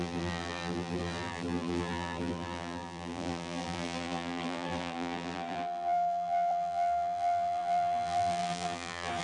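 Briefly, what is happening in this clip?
JR Freight M250 Super Rail Cargo electric freight train rushing past a level crossing at speed.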